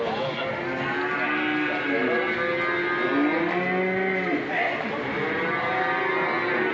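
Several cattle mooing, their long calls bending up and down in pitch and overlapping one another with hardly a break.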